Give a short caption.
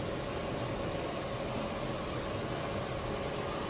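Steady workshop background noise: an even rush with a faint, unchanging hum.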